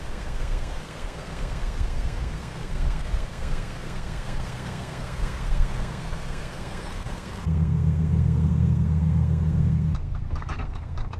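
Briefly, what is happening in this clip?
Narrowboat diesel engine running steadily under a loud, steady rushing noise.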